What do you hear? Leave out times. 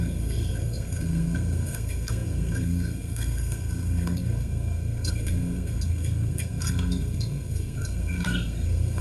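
A multi-tool's can opener working around the rim of a steel food can.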